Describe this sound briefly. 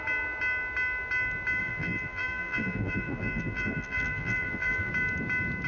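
Railroad crossing bell ringing steadily with a rapid repeated ding while the crossing signals are active.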